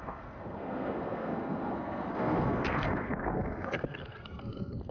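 Breaking surf wave rushing over and around a sea kayak, with whitewater spraying the camera and wind buffeting the microphone. The rush swells about halfway through, then thins toward the end with a few sharp clicks.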